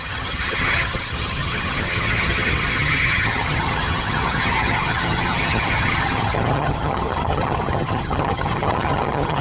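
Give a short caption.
Cyclone wind and rain.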